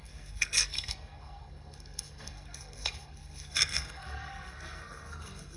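A metal fork clicking and scraping against a plate as it cuts into and lifts a piece of omelette, a few short sharp clicks over a low steady hum.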